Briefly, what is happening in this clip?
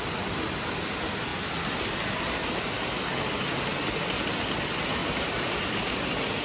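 Two Lionel O-gauge toy steam trains with freight cars running on three-rail tinplate track.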